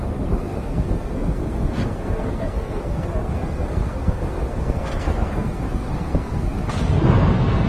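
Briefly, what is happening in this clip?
Wind buffeting the camera's microphone in paraglider flight: a loud, continuous rush with a heavy low rumble, broken by a few brief clicks.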